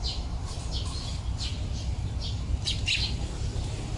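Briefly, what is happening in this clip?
Barn swallows chirping at their nest.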